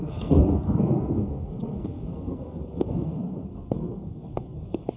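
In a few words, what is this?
rumble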